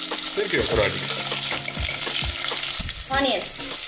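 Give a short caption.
Garlic sizzling and frying in hot oil in a clay pot, stirred with a steel ladle that scrapes and knocks against the pot.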